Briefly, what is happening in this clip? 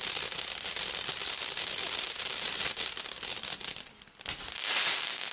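Epic Fireworks 'Fantasia' multi-stage fountain mine burning: a steady hiss with dense crackling sparks.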